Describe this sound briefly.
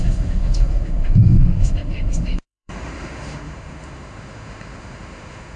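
Steady low road-and-engine drone inside the cabin of a moving 2001 Mercedes C220 diesel.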